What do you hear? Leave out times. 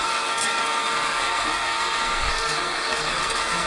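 Electric wire-rope hoist running steadily under load, its motor and gearing whining as it lifts a generator.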